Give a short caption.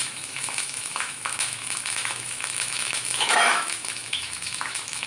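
Green chillies and garlic sizzling and crackling in hot oil in a kadhai.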